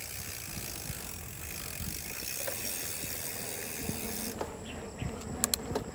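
Trek Super Marlin 5 mountain bike's rear freewheel ticking rapidly as the rider coasts, with the tyres rolling over the trail. The buzz drops away about four seconds in, and a few sharp clicks follow.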